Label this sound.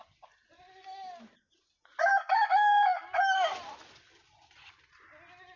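rooster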